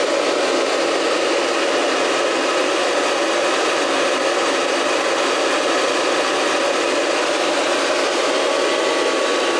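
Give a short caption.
Cooling fans of a water-cooled PC in a Compaq server case running loud.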